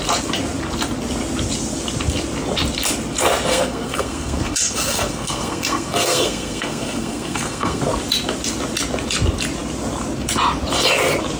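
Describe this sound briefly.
Close-miked eating of hot and sour glass noodles.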